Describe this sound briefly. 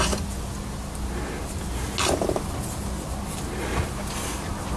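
Fingers rubbing and pressing plastiline, an oil-based modelling clay, into the seams of a sculpted form: faint scuffing and smearing, with a few light clicks. A faint steady hum runs underneath.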